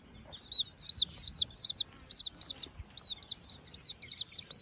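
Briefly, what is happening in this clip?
Baby chicks peeping.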